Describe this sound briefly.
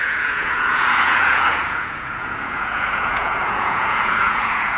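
Steady rolling and wind noise from a bicycle being ridden along a paved cycle path.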